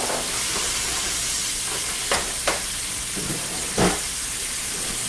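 Chicken and vegetables sizzling in a hot stir-fry pan, a steady hiss, with four short scrapes of a wooden spatula stirring against the pan.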